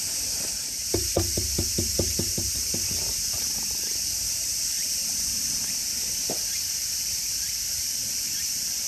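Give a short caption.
A steady, high-pitched drone of insects runs throughout.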